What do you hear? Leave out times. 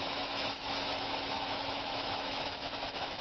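Home-built turbocharger gas-turbine jet engine running on the spot.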